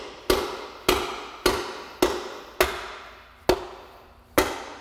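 A mallet striking the body of a Saginaw power steering pump eight times, about one blow every half second and a little slower near the end, each with a brief metallic ring. The blows are seating the pump's internals back into the housing during reassembly.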